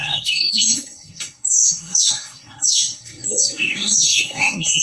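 Repeated high, thin chirping calls, each falling steeply in pitch, coming in quick runs of several with short gaps between.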